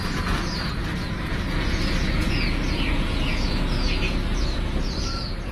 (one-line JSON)
{"title": "宜蘭運動公園, Yilan City - in the Park", "date": "2014-07-26 10:30:00", "description": "in the Park, Traffic Sound, Birds", "latitude": "24.74", "longitude": "121.75", "altitude": "8", "timezone": "Asia/Taipei"}